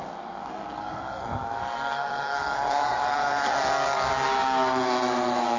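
Engines of two large radio-control warbird models, one a 35 cc two-stroke petrol engine, droning as the pair flies past in formation. The sound grows louder to a peak about four and a half seconds in, and the pitch drops slightly as the planes go by.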